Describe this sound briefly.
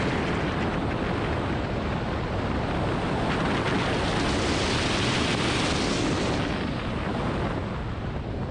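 Wind buffeting a camera mounted outside a Volkswagen Golf R during an autocross run, over the noise of the car's engine and tyres.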